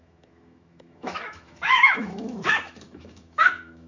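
A pet dog barking about four times, starting about a second in; the second bark is longer and bends in pitch.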